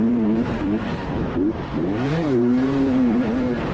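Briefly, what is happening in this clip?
Racing motorcycle engines revving, their pitch rising and falling again and again.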